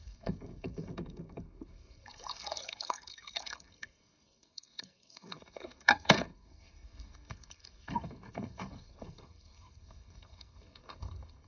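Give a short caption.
Water sloshing and dripping as a toy die-cast car is dipped and swished under water in a tub, with scattered small knocks.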